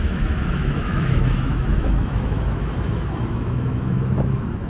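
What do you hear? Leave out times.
Street traffic passing close by.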